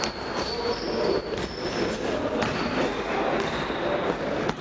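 Basketball game play on a wooden gym floor: the ball bouncing in a series of sharp knocks, with short high sneaker squeaks, all echoing in a large hall.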